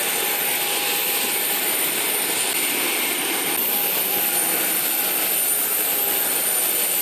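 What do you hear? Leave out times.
Aircraft jet turbine running on an airport apron.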